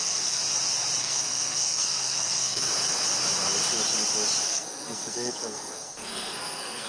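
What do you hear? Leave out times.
A rainforest insect chorus: a steady, high-pitched drone with a fast, even pulse.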